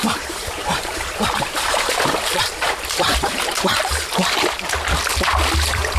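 Shallow rocky stream trickling while a person wades and steps through it, with irregular small splashes and knocks of feet on wet stones. A low rumble joins about four and a half seconds in.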